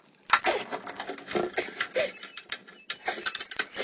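Torx screwdriver working the screws along the bottom of a washing machine's metal side panel: an irregular run of small clicks and scrapes.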